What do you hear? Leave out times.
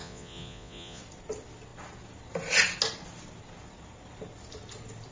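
Steel spoon clinking and scraping against a steel pot while scooping soft boiled mango pieces into a mixer jar: a few separate sharp knocks.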